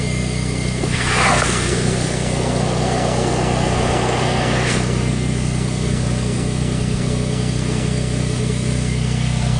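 A carpet-cleaning extractor's vacuum runs with a steady drone while a water claw tool is pulled across a soaked area rug, sucking out rinse water. A rushing slurp of water and air comes about a second in, and more slurping follows a few seconds later.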